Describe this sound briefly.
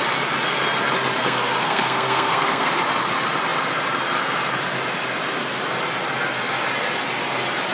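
A model railway train running on the track: the steady whirr of the locomotive's electric motor and the wagons' wheels rolling on the rails.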